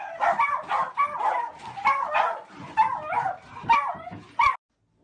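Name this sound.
dog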